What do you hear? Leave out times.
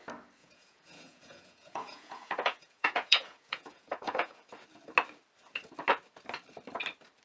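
Rapid, irregular clacks and knocks of hard wooden pieces being handled, set down and knocked against one another, like cut cutting-board strips or blocks being shuffled on a bench.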